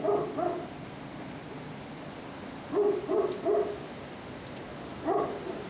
Soundscapes > Nature
An afternoon recording from my back garden.